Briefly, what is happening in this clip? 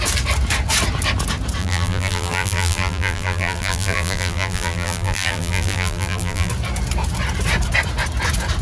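Miniature schnauzers panting, with many short clicks scattered through the sound.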